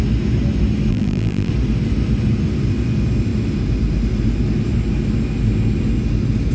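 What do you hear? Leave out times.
Airliner cabin noise on approach to landing: a steady low rumble of the engines and the airflow past the fuselage, heard from inside the cabin.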